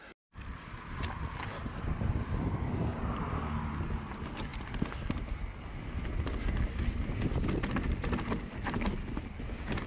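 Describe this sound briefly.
Mountain bike ridden fast down a rooty forest trail: tyres rumbling over roots and rocks, with the chain and frame clattering in irregular knocks. Wind buffets the microphone.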